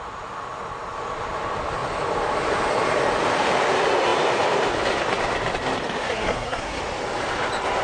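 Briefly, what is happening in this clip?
Freight train passing: an electric locomotive hauling a long string of open wagons loaded with coiled wire rod, the wheels running along the rails.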